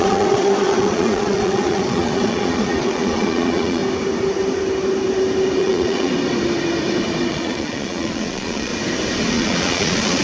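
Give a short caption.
PKP Intercity passenger coaches rolling past on the station track, wheels clattering on the rails.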